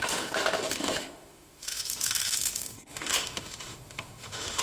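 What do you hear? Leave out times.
Scattered small clicks and scratches.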